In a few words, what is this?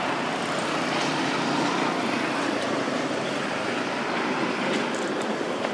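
background noise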